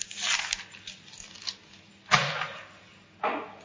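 Rustling and light clinking of a leather jacket being searched by hand, then a sharp thump a little past two seconds in and a softer knock near the end, as something is pulled out and put down.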